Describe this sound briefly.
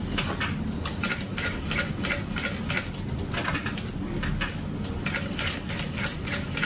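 Juki DU-1181N industrial walking-foot sewing machine stitching, each needle stroke a quick tick in a steady run, over a steady low hum.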